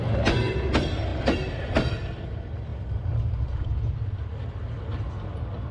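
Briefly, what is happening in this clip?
Slow diesel-hauled work train passing over jointed track: a low engine rumble with wheels clacking over the rail joints.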